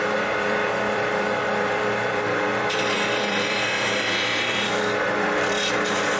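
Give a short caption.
Profile grinder's abrasive wheel spinning and grinding a steel moulder knife to shape, over a steady motor hum.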